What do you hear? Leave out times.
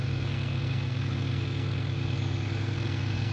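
A motorboat's engine running steadily, heard from on board.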